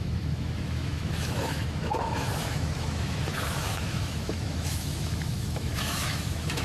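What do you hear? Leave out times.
Steady low rumble of wind buffeting the microphone, with a few short hissing swells.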